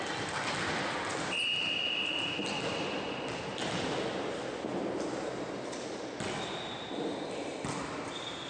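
Echoing sports-hall noise during an indoor volleyball match: a steady background of distant voices and shuffling, with a few sharp knocks and a brief high steady tone about one and a half seconds in. Near the end a sudden sharp hit stands out, as a volleyball is struck into play.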